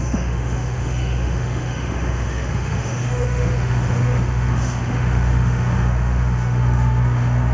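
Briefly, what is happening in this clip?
Passenger cars of an excursion train rolling past at close range.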